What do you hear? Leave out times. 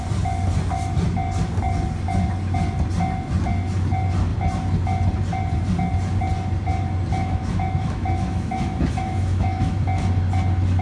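C58 steam locomotive chuffing with rhythmic exhaust beats.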